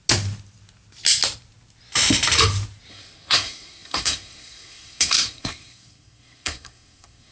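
Spring-loaded desoldering pump (solder sucker) being cocked and fired while desoldering: a series of about eight sharp snaps and clicks, with a short scraping rattle about two seconds in.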